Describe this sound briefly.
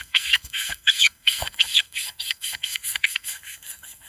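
Kitchen knife sawing through the fresh, moist flesh of a resinous polypore (Ischnoderma resinosum) bracket on a log, each stroke giving a short squeak.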